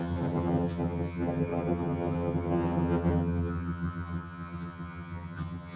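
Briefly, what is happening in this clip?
Wind buffeting the microphone in gusts, a loud low rumble over a wide river.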